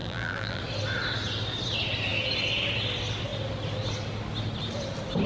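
Birds chirping over a steady low background hum, with one sharp click about five seconds in.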